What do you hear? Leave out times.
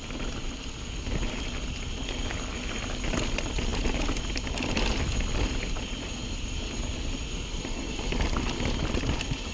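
Mountain bike riding fast down a dirt singletrack: tyres rolling over dirt, with the bike rattling and knocking over bumps and a heavy rumble of wind on the microphone.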